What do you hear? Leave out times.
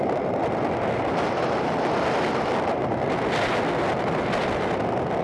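Steady wind rush over the camera microphone of a Ducati motorcycle riding at motorway speed, mixed with engine and road noise.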